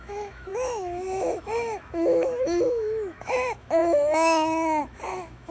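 Baby of a few months babbling and cooing in a string of short high-pitched vocal sounds, with a longer drawn-out one about four and a half seconds in.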